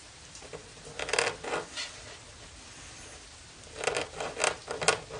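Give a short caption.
Dip pen nib scratching across paper in short strokes of cursive handwriting.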